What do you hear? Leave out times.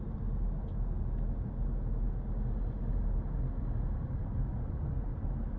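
Car engine and road noise heard from inside the cabin while driving: a steady low rumble.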